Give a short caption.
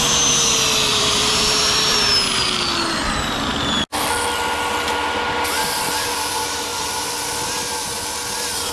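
Handheld electric sanding tool running with its pad pressed against a spalted wood bowl turning on a lathe, its motor whine wavering and creeping up in pitch as the pressure changes.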